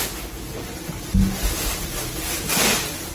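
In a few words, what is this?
plastic bag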